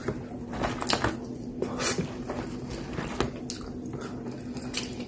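A man chewing a mouthful of sandwich with his mouth, wet clicks and smacks every second or so, over a faint steady hum.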